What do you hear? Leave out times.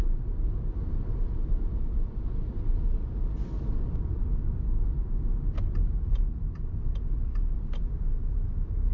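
Steady low road and engine rumble of a car driving on a city road.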